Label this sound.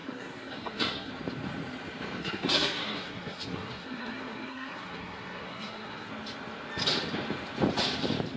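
wind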